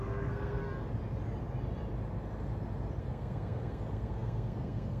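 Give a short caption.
Freight train of open wagons rolling on the line, a steady low rumble.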